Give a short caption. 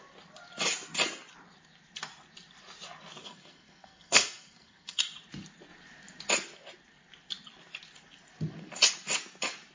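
Close-up eating sounds: irregular wet lip smacks and chewing clicks from a person eating rice porridge and other food with her fingers, with a few louder smacks scattered through.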